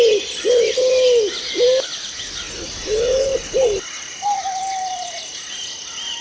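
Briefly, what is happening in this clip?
A spotted dove cooing.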